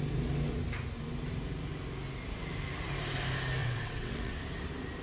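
Steady low motor hum, like an engine running nearby, with an even background noise.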